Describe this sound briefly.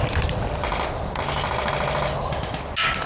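Airsoft guns firing two rapid full-auto bursts of pops.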